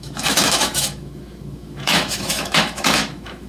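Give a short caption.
Thin titanium cone windscreen lifted off an alcohol stove and set down on a metal baking tray.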